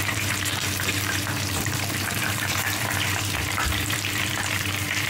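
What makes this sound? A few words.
frying food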